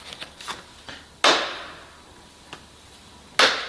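Light clicks and taps of sheet metal being handled, then two hammer blows on a thin steel repair panel clamped in a vise, about two seconds apart, each ringing briefly. The blows are shaping a gentle bend into the panel.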